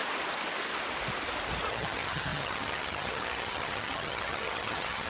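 Mountain valley stream running, a steady even rush of water, with a few soft low thumps about one and a half to two and a half seconds in.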